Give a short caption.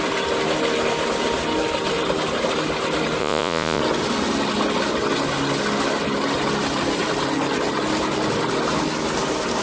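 Small woodland stream rushing steadily over rocks and tree roots in a little whitewater cascade.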